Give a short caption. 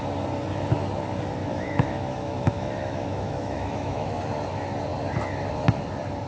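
A basketball bouncing on an outdoor hard court: a handful of sharp, unevenly spaced bounces. Underneath runs a steady droning hum whose pitch wavers.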